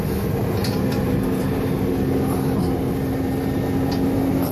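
Steady drone of a heavy engine running on a construction site, with a steady hum that sets in about a second in and a few faint light clicks.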